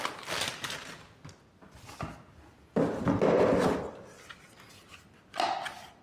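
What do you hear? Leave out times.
Clear plastic packaging crinkling and rustling in bursts as a spray gun is unwrapped by hand.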